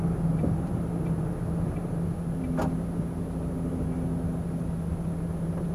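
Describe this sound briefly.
Lorry's diesel engine running at low speed, heard from inside the cab as a steady hum while the truck turns into a parking space.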